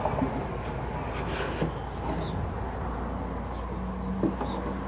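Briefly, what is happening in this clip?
Honeybees buzzing steadily in a mass around an opened hive as bees are moved in.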